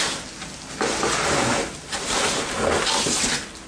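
Plastic packing wrap crinkling and rustling as wrapped items are handled, in a few bursts of about a second each.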